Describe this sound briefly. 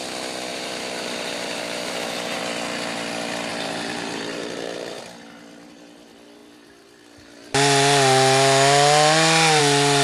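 Two-stroke chainsaw idling.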